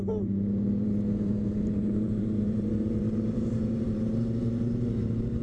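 Motorcycle engine running at a steady cruise, its note climbing slowly as it gathers speed.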